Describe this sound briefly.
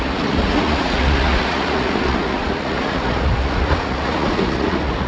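Sea washing and breaking over reef rocks, rising and falling in surges, with wind buffeting the microphone in low rumbles.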